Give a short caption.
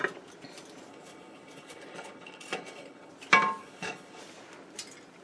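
A wooden spoon turning over cooked rice in an enamelled pot: soft scrapes and a few knocks against the pot.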